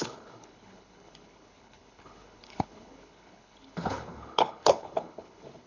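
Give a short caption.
Hand handling a threaded metal rod and the parts of a ceiling light fixture: scattered clicks, scrapes and rustling.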